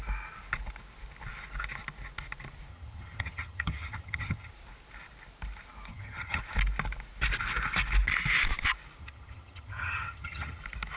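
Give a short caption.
Wind rumbling on a helmet-mounted camera's microphone, with scattered knocks and rustles as a mountain biker standing astride the bike shifts it and his gear.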